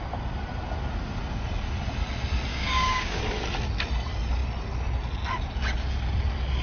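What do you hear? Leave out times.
Kyosho GT2-E electric RC car driven around on asphalt, its motor whining up and down in pitch as it speeds up and slows.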